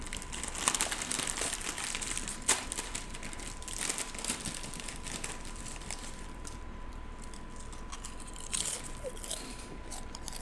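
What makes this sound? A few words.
crinkling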